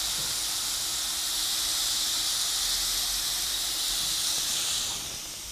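Ground spice masala sizzling in oil in a kadai while it is sautéed, a steady high hiss that dies down about five seconds in. A single light tap comes just before the end.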